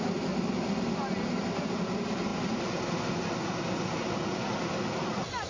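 Hot air balloon propane burner firing in one long blast, a steady loud roar that stops near the end.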